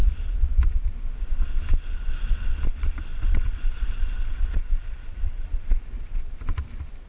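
Wind buffeting an action camera's microphone on a moving bicycle: a loud, steady low rumble with scattered clicks and knocks from the bike over the road surface. It eases briefly near the end.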